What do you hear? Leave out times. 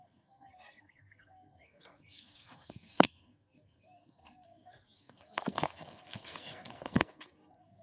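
Birds calling.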